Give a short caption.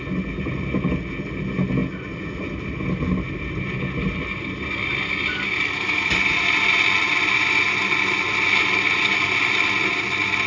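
San Francisco cable car haul cable and grip machinery running in the underground slot as a car goes by at full speed: a steady mechanical rumble with a high whine.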